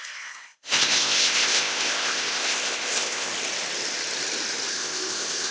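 Shallow river rushing over rocks: a steady water noise that starts abruptly about a second in, after a brief faint squeaky sound.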